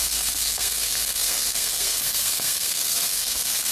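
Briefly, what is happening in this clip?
Slabs of queso de freír (Dominican frying cheese) sizzling steadily in hot oil in a skillet, with a few small pops from the moisture in the cheese hitting the oil.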